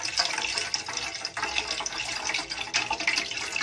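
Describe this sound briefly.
Milk pouring from a carton into a metal saucepan, splashing into the milk already in the pan.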